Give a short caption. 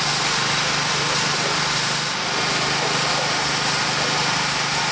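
Pressure washer running with its small engine at a steady speed, the water jet hissing as it sprays a cast-iron engine block.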